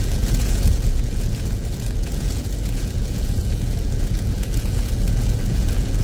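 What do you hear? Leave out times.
Steady rumble of a car driving on a wet road in heavy tropical rain, heard from inside the cabin, with tyre spray and rain hitting the windscreen and roof.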